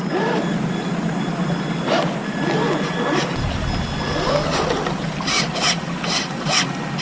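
Traxxas TRX-4 RC crawler's electric motor and gears whining in short spells as it crawls over grass and dirt, amid outdoor background noise. A cluster of sharp clicks comes near the end.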